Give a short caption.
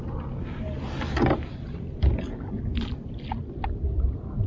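Gear knocking and rubbing on a fishing kayak while a hooked fish is brought in, over a low rumble of wind on the microphone.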